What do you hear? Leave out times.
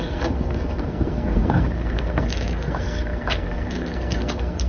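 Scattered light metallic jingles and clicks, irregular and brief, as kittens play with a small toy ball on carpet.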